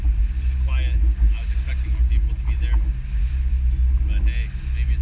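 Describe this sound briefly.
A boat's 115 hp outboard motor running steadily under way.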